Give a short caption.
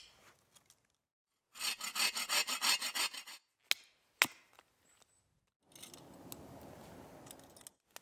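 A string of short camp sounds.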